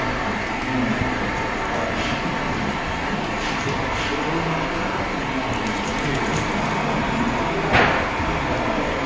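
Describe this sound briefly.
Handheld electric heat gun blowing steadily while warming vinyl wrap film on a car's body panels.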